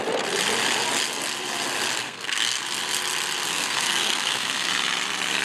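Demolition derby cars' engines revving hard as the battered cars ram and shove one another, with metal rattling over the engine noise.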